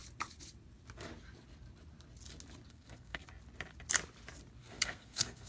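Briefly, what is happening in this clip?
Leather straps with small metal buckles being handled: irregular clicks, taps and rustling, with a few louder clicks.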